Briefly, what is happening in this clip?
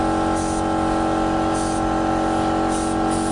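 Compressed-air spray gun hissing as it sprays glossy black paint onto a KTM RC motorcycle fuel tank.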